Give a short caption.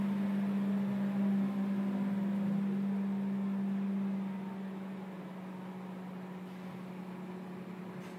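Scania K230UB bus's five-cylinder diesel engine and drivetrain, heard from inside the passenger cabin with the bus under way.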